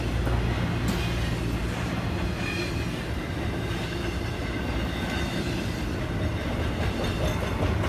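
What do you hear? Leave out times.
Intermodal freight cars loaded with trailers and containers rolling past at steady speed: steel wheels rumbling and clattering over the rail joints.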